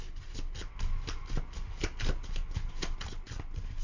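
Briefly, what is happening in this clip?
A tarot deck being shuffled by hand: a quick, irregular run of soft clicks and slaps of card against card.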